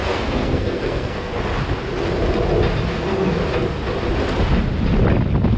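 Microburst wind blasting across a sailboat's cockpit and buffeting the microphone, a loud steady rush with waves beneath it.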